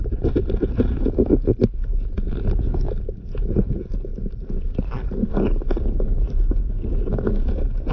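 Underwater rumbling and rushing water with many small clicks and knocks, heard through a waterproof camera housing as a diver struggles in a reef crevice and stirs up silt. The sound grows louder right at the start.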